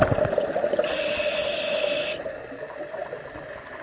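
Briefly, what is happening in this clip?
Scuba regulator breathing underwater.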